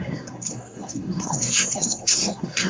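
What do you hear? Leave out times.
A macaque biting and chewing a green fruit: a faint run of small crunches and clicks.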